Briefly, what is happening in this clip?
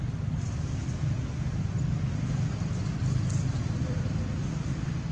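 Steady outdoor background noise: a low rumble with an even hiss over it and no distinct calls or impacts.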